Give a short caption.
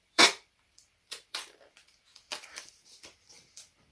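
Fingers picking at and tearing the paper seal sticker on a smartphone's cardboard box: a string of short scratches and rustles.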